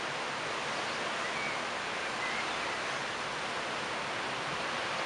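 Leaves of a tree rustling steadily in the wind, an even hiss without breaks.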